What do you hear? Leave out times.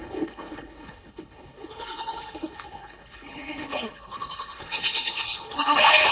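Boer goats bleating repeatedly, several overlapping quavering calls.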